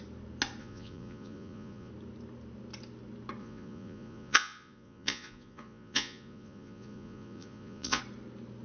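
Metal kitchen tongs tapping and clinking lightly against the stainless steel inner pot of an Instant Pot while lifting out chicken breasts: about eight faint, irregular ticks, the loudest about four and a half seconds in.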